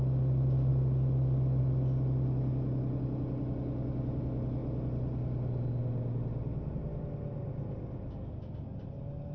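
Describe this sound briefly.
Mercedes-Benz O 530 Citaro Facelift city bus engine pulling steadily.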